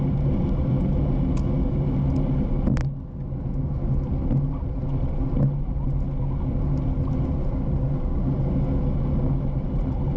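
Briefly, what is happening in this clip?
Steady wind and tyre rumble on a bike-mounted action camera's microphone while riding along a paved trail, mostly low and continuous.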